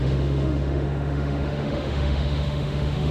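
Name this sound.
outboard motor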